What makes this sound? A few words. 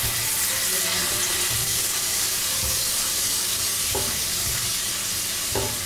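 frying food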